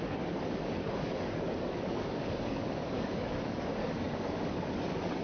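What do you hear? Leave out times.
Mixed freight train rolling past on the track.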